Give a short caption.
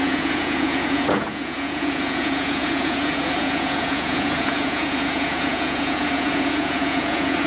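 Large bandsaw mill running, a steady mechanical drone of the motor and saw blade.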